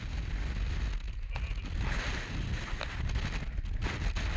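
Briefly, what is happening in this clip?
Strong wind buffeting the camera's microphone.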